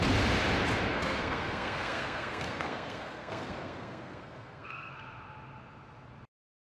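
Stunt cars flung through the air crash down onto the road, the loud crash dying away over several seconds with scattered clatters of debris. A brief high tone sounds about four and a half seconds in, and the sound cuts to silence about a second before the end.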